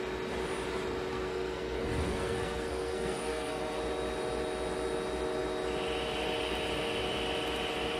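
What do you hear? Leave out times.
CNC lathe turning a grooved metal workpiece.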